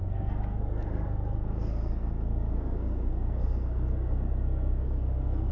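Honda Scoopy scooter's small single-cylinder engine running steadily under load as the bike ploughs through deep, soft sand, with a continuous low rumble.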